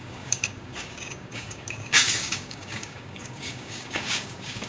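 Light handling noises of a refrigerator compressor's internal pump assembly being turned in the hands: scattered small clicks and scrapes of metal parts, the loudest about one and a half seconds in.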